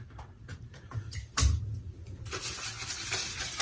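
Shaving gear being handled at a shave bowl: faint clicks, a sharper knock a little before the midpoint, then a faint steady hiss from about two seconds in.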